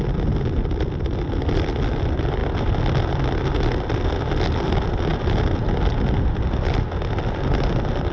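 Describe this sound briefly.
Steady wind rush on the microphone of a bicycle-mounted camera at race speed, around 23 mph, with the bicycle's tyre noise on the road surface.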